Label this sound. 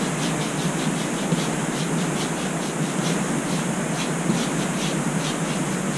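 paintbrush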